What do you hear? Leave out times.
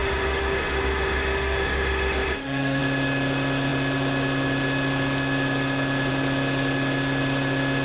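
Milling machine running an end mill that is side-cutting 6061-T6 aluminum bar stock: a steady mechanical whine made of several fixed tones.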